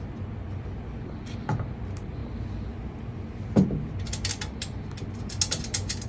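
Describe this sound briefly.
Small clicks and clinks of hardware being handled on a metal access-point mount as nuts are fitted by hand onto its studs.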